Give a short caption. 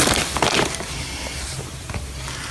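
Blue woven plastic bag rustling and crackling as a Himalayan cat moves on it.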